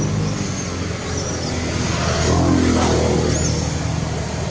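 A motor vehicle passing, its engine hum swelling to its loudest about two and a half seconds in and then fading. Faint bird chirps sound above it.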